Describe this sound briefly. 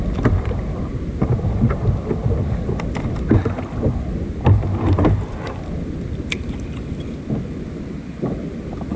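Wind rumbling on the microphone of a kayak-mounted camera on the open sea, with scattered small knocks and clicks of fishing gear and hands against the plastic kayak.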